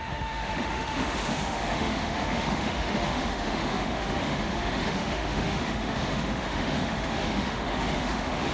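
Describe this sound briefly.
Container freight train passing close by on a main line: there is a high steady tone as the locomotive approaches.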